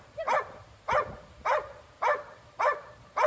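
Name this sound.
dog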